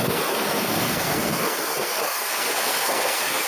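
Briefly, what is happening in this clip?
Waterfall rushing.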